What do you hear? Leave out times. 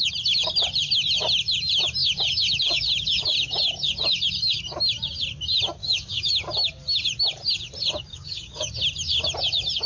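Many small birds chirping densely and without pause in high, quick downward-sweeping notes, with short low clicks scattered through.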